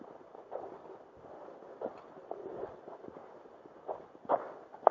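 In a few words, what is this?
footsteps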